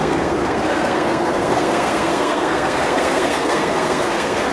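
Vintage R33WF subway car running at speed on an elevated line, heard from on board: a loud, steady rumble of steel wheels on rail, with a few faint wheel squeaks.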